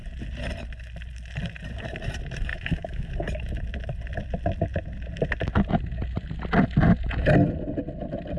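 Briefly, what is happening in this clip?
Underwater sound picked up by a camera in its housing: a steady low rumble with many small clicks and crackles.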